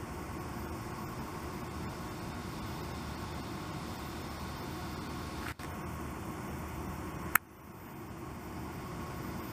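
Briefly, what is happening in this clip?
Steady outdoor background hum broken by a few sharp clicks with brief dropouts.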